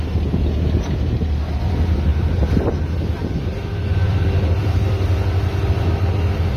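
Engine of a small wooden abra water taxi running steadily, with wind on the microphone; the engine gets louder about halfway through. A brief high-pitched tone sounds for about a second near the end.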